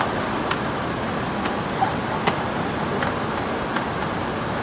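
Steady rain falling, with single drops ticking sharply on a hard surface, irregularly, about twice a second.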